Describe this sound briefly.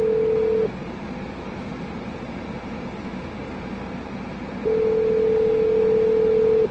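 Telephone ringback tone heard over a phone's speaker while a call waits to be answered.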